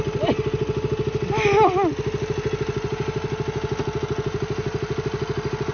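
KTM motorcycle engine idling steadily with an even, rapid putter, no revving. A brief wavering voice-like call comes about one and a half seconds in.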